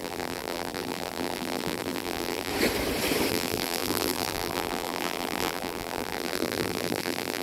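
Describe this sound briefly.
Ocean surf breaking and washing in, a steady rushing that swells a couple of times.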